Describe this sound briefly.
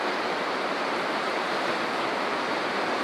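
Heavy rain pouring onto a flooded city street, a steady loud hiss, with car tyres swishing through the standing water.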